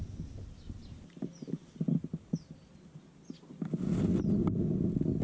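Irregular knocks and rattles of fishing gear on a kayak while a hooked bass is reeled in, then a louder stretch of rushing noise from about three and a half seconds in. Faint short chirps of small birds.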